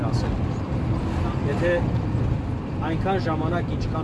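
Steady low engine and road rumble heard inside the cabin of a moving vehicle on a highway, with people talking over it.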